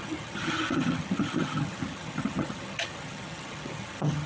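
Erie 2400 series plastic valve body being unscrewed by hand from the neck of a water-softener vessel: short bursts of creaking and scraping as the threads turn, a few clicks, then one sharp knock near the end, the loudest sound.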